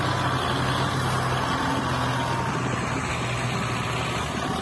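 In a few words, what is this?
tractor engine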